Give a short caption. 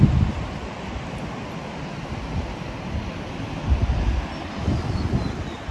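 Wind buffeting the microphone in gusts.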